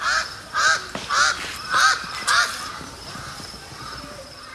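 A bird calling: five short calls that rise and fall in pitch, about half a second apart, then stopping.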